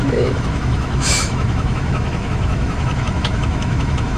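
Car engine running with a steady low rumble inside the cabin, with a dog panting in the heat. A short hiss sounds about a second in.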